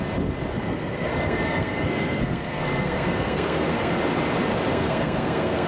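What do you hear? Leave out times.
Jet airliner engines running, a steady roar with a high, even whine on top.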